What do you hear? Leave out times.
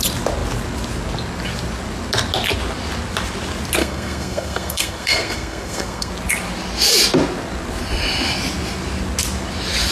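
Handling noise from a phone filming in a quiet room: scattered small clicks and knocks.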